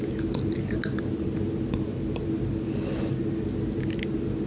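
Chopped tomatoes cooking in oil in a lidded kadai on a gas stove: faint, scattered pops and crackles under the lid over a steady low hum.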